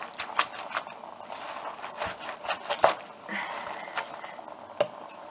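Soaked eggplant strips being pressed and shifted by hand in a stainless steel pot: a soft rustling with scattered light clicks and scrapes against the pot.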